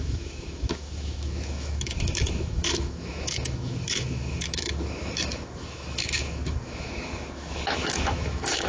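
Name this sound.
ratchet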